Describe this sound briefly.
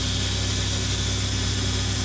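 Knife-making belt grinder running steadily, a low motor hum under loud belt hiss, as a steel knife blank is rough-ground against the belt before hardening, throwing sparks.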